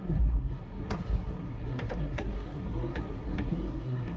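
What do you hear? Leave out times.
A 5-ton electric forklift truck working a load: its electric motors and hydraulics run with a steady hum and tone, with frequent knocks and clanks from the mast, forks and pallet as it lifts and carries a pallet off a trailer.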